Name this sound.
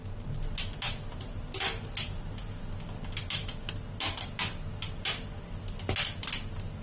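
dry ice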